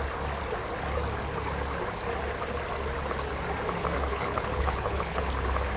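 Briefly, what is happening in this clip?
Shallow woodland stream running steadily over stones.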